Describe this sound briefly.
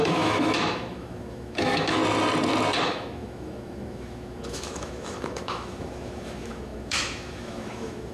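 TSC TTP-247 thermal transfer label printer printing its self-test label: the label stock feeds through in two mechanical runs.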